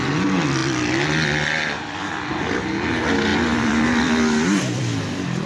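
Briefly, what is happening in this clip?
Several motocross bikes racing on a dirt track, their engines overlapping and rising and falling in pitch as the riders work the throttle through the course.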